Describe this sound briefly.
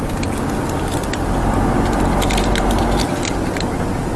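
Vehicle driving along a town road: a steady low engine drone with road and wind noise, broken by a few short sharp clicks and rattles.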